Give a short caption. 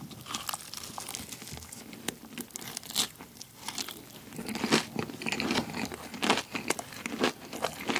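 Close-miked chewing of a seasoned fried chicken drumstick's meat, pulled off the bone in one bite, with many short crunches of the crispy fried coating and wet mouth sounds.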